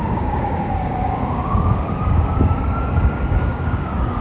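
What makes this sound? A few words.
siren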